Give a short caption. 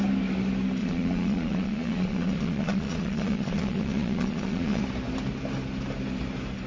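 A 4x4 driving slowly along a rough gravel and stone track: a steady engine hum with the rumble and rattle of tyres over loose stones.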